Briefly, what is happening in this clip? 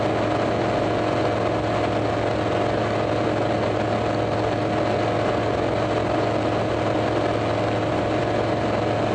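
Single-engine light airplane's engine and propeller droning steadily in cruise, heard from inside the cockpit, holding one even pitch with no change in power.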